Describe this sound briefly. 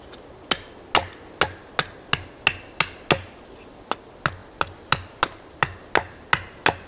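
Small hatchet chopping into an upright split log in short, quick strokes.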